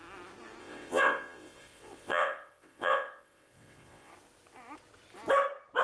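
Six-day-old Lagotto Romagnolo puppies squealing: five short, loud yelps, three in the first half and two near the end, with faint wavering whimpers between.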